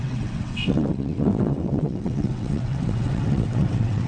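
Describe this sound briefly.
Heavy fire-truck engines running as the trucks pull away.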